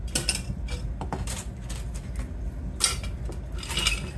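Cut pieces of thin circuit board clattering against each other and a plastic beaker as they are pushed down and shaken to settle, in several short bursts, the loudest about three seconds in.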